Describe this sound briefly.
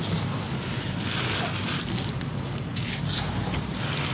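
Hands crushing and crumbling dried blocks of gritty grey concrete-and-sand mud: a steady gritty crackle as grit and powder sift through the fingers.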